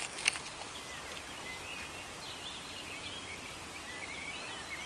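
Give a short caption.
Small songbirds singing faintly in quick chirping, warbling phrases.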